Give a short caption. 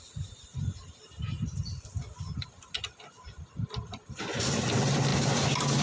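Scattered light metallic clicks of hand tools working on a scooter's belt-drive pulley.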